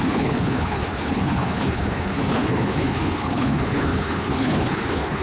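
QZ1300 paper sheeting machine running, cutting paper from the roll into sheets: a steady mechanical rumble and hum with faint high steady tones above it.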